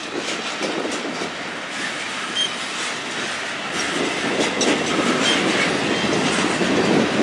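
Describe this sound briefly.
Double-stack intermodal container cars rolling past, steel wheels running over the rails in a continuous, uneven rumble.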